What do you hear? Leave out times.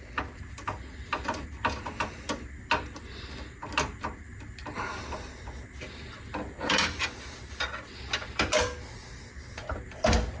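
Scattered small clicks and taps of metal and plastic parts handled inside a PC case as expansion-slot covers are worked loose with a screwdriver and a large graphics card is fitted.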